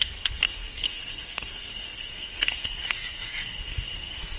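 Outdoor background noise: a steady high buzz and a low rumble, with scattered light clicks.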